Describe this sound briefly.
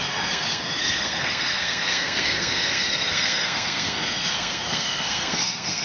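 F/A-18 Hornet twin jet engines running on a carrier flight deck at low power, a loud steady high-pitched whine.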